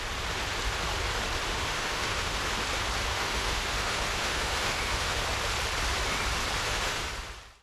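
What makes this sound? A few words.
waterfall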